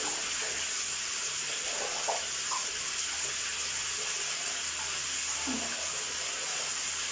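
Water running in a bathroom, a constant steady hiss.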